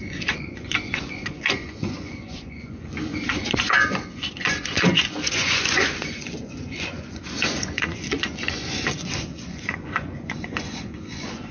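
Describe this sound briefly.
Scattered clicks, taps and small metal clinks of hands handling wiring, clips and metal parts in an engine bay.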